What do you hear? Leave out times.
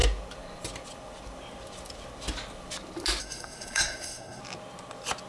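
Thin wooden model-kit pieces clicking and knocking as they are pressed into their slots by hand: about five sharp clicks.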